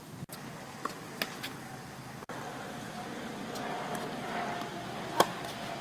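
Tennis racket striking the ball: a sharp pock about five and a half seconds in, the loudest sound, with a couple of fainter pocks earlier. Under it a distant engine drone grows louder in the second half, its pitch slowly falling.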